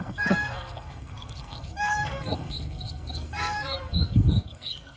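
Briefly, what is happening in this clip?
Pekin ducklings peeping in a continuous run of quick high cheeps.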